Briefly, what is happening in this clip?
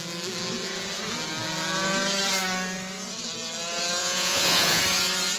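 Two-stroke 125cc underbone race motorcycles passing at racing speed, several in succession.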